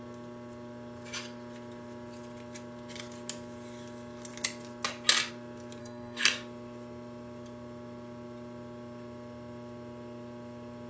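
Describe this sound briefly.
Steady electrical hum, with short sharp crackles of clear adhesive tape being pulled off the roll and wrapped around the cut ends of twisted cord trim to keep the strands from unravelling.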